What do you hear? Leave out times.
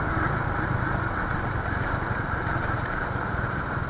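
Motorcycle engine running as the bike is ridden along, a steady low hum under road noise.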